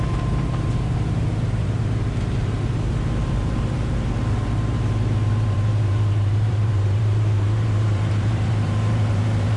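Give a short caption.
The Marex 310's single stern-drive engine running under way, a steady low drone heard inside the wheelhouse, where the engine sits under a deck hatch.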